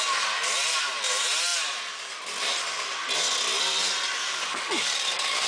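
Dirt bike engine revving up and dropping back again and again in short blips as the bike climbs over river boulders. A sharp knock about three-quarters of the way in.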